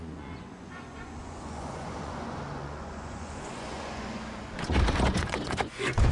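A car passing on a street: a steady rush of traffic noise that swells slightly and fades. About four and a half seconds in, louder clattering knocks take over.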